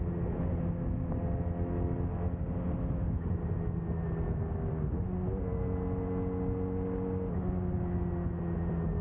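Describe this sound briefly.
Braaap Moto4 sport motorcycle's engine running under way at fairly steady revs, its pitch dipping briefly and recovering several times, over a steady rush of noise.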